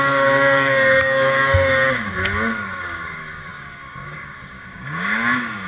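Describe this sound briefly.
Snowmobile engine revving up and running hard at high revs through deep snow, easing off briefly several times.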